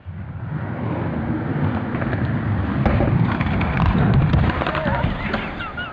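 Skateboard wheels rolling on the park floor, with sharp cracks of the board popping and landing about two and a half seconds in and again a second and a half later. Voices shout near the end.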